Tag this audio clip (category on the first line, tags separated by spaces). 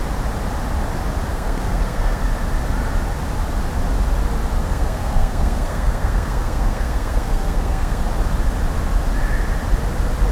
Soundscapes > Nature
Dendrophone nature alice-holt-forest natural-soundscape artistic-intervention data-to-sound modified-soundscape raspberry-pi field-recording soundscape weather-data sound-installation phenological-recording